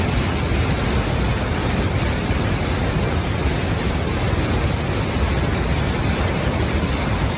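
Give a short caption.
Steady, loud rush of a flash-flooded river: a torrent of muddy floodwater pouring past, unchanging throughout.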